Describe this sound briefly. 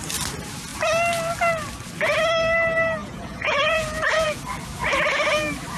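Black fold-eared cat making a string of about eight short chirping, chattering calls, each bending slightly in pitch. This is the excited chatter of a cat that has spotted a bird or insect outside the window and cannot get to it.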